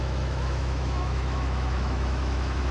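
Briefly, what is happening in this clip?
Construction machinery's engine running steadily under load.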